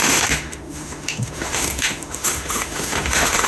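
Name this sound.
bread bag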